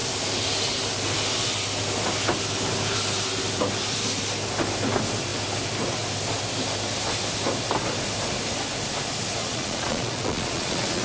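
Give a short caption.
Narrow-gauge steam train on the move, heard from aboard a carriage: a steady hiss of steam over the rattle of the carriage on the rails.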